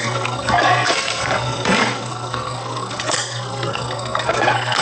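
Homemade belt-driven can crusher running off an old drill press motor: a steady low motor hum, with a sharp clank from the crank-driven ram about every one and a half seconds.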